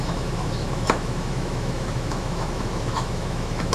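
A handful of small, sharp metal clicks as the Synchro-Compur shutter's case is pressed down and seated over the mechanism plate, the sharpest about a second in. A steady low hum lies underneath.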